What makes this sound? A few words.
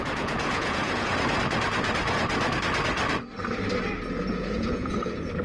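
autocannon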